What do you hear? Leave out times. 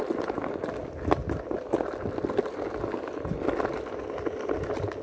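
Onewheel electric board rolling along a forest trail: a steady rumble from the tyre on the ground, broken by frequent small crackles and knocks.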